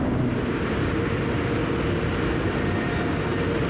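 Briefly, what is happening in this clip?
A train passing on the rails.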